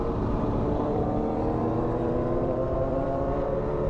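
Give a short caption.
Sport motorcycle engine running under way, its pitch rising and falling as the throttle is opened and eased.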